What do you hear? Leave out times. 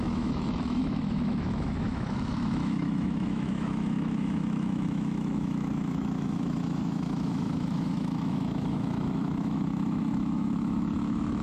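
Briggs & Stratton LO206 single-cylinder four-stroke kart engine at race pace, heard onboard from the driver's seat, its pitch rising and falling with the throttle.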